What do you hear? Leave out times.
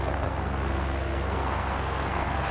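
Vittorazi Moster single-cylinder two-stroke paramotor engine running steadily in flight.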